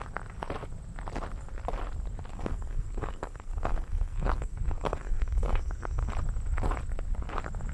Grass Lake Sanctuary - Driveway Soundwalk
These are the sounds of me opening and closing the mailbox on Grass Lake Road, and then walking up the long driveway, to the house where the Sanctuary's caretaker lives. At the end of the recording, you hear me ring the doorbell.
WLD, Grass Lake Sanctuary, field recording, Tom Mansell
MI, USA, 18 July, 03:41